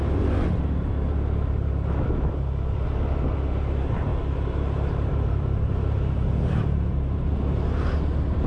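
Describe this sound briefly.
Motor scooter engine running while riding, with road noise.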